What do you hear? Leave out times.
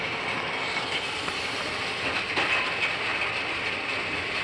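Stone grist mill running: its belt drive and pulleys spinning with a steady, loud mechanical clatter and rattle, with a few louder knocks.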